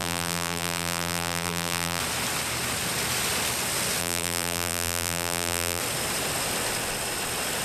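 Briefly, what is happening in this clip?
Large diesel farm machine running steadily under load: a constant low engine hum under an even hiss of machinery noise.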